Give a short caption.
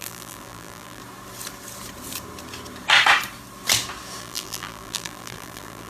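Trading cards being slid into soft plastic sleeves by hand: faint crinkles and ticks of card and plastic.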